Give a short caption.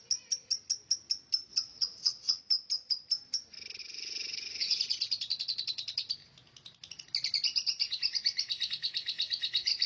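Fischer's lovebird giving its long 'ngekek' chatter.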